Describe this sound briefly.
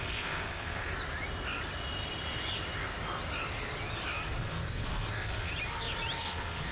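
Many small birds chirping and calling at once.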